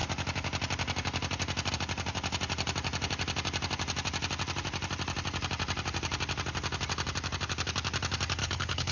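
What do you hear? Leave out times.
John Deere two-cylinder tractor engine working hard under load, pulling a weight-transfer sled, its exhaust popping in a rapid, steady beat.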